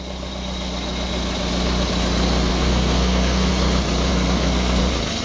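Freshly prepared Renault Frégate four-cylinder engine running steadily on an engine stand during its first start, its exhaust unsilenced. Its low hum stops near the end while a hiss carries on.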